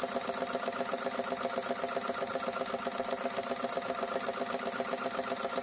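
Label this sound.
steam engine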